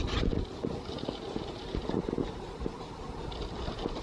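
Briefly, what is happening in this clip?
Handling noise from a hand-held camera being carried.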